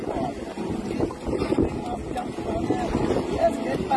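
Wind and water rushing past a sailing yacht under way, with wind buffeting the microphone and indistinct voices.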